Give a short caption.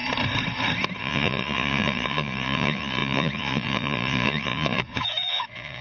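DJI F450 quadcopter's motors and propellers running on the ground, their pitch wavering up and down.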